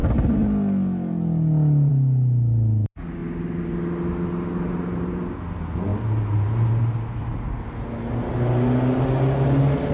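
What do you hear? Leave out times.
Mazdaspeed3's 2.3-litre turbocharged four-cylinder with a CPE catted downpipe and cat-back exhaust, revved and heard from inside its cabin, the note falling back down.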